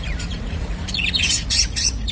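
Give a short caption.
Budgerigars chirping and chattering in fast, high, scratchy spells broken by short pauses.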